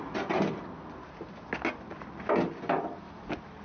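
A metal shovel scooping peat-based compost in a plastic wheelbarrow and tipping it into a plastic pot: a series of scrapes and dull knocks, the loudest pair about two and a half to three seconds in.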